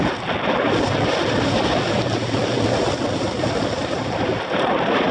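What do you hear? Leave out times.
Wind rushing over a helmet camera's microphone, mixed with the tyres and frame of a downhill mountain bike rattling over dirt and rock at speed, with several knocks from bumps.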